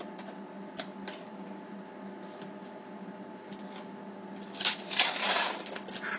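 Foil wrapper of a Panini Zenith hockey card pack being handled and torn open, with a loud crinkling rustle about four and a half seconds in. Before it come a few light clicks of cards being set down.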